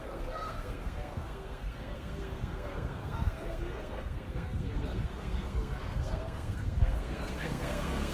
Tehran Province, Tehran, Khordad، Iran - near Grand Bazaar
busy street close to main entrance of Grand Bazaar
19 February 2019, 15:26